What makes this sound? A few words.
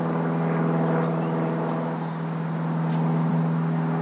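machine hum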